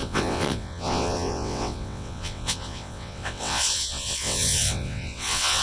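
Handling of a laptop's plastic case: two sharp plastic clicks in the first second as the battery is taken out, then a few lighter ticks and the case scraping and sliding on a wooden desktop as the laptop is turned round.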